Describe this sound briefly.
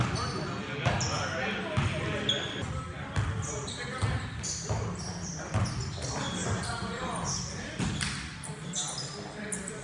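Pickup basketball game in a gym: a basketball bouncing on the court in irregular knocks, players' footsteps and shouted voices, all echoing in the large hall.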